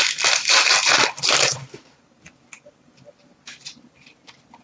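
Wrapper of a 2016-17 Upper Deck Series 1 hockey card pack being torn open by hand: a quick run of ripping and crinkling for about two seconds, then a few faint ticks as the cards are handled.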